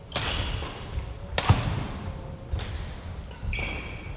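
Badminton doubles rally on a wooden court: sharp racket strikes on the shuttlecock and player footfalls, the loudest strike about one and a half seconds in, each with a short hall echo. From a little before halfway on, court shoes squeak on the floor.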